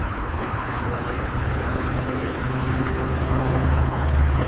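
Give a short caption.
Steady traffic noise from a multi-lane highway, cars and larger vehicles rolling past.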